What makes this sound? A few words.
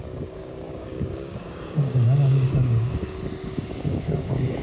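model airplane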